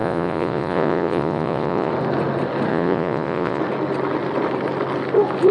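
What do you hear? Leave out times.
Bicycle riding along a paved trail: steady rolling and wind noise.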